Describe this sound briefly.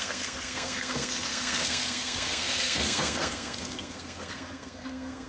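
Hydraulic tracked excavator's diesel engine running under load as the bucket digs into and shifts a pile of broken slate rock, with stones scraping and clattering against the steel bucket.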